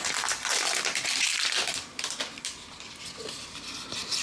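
Crinkling and rustling of a Magic: The Gathering booster pack being handled, dense for the first two seconds, then fainter card handling.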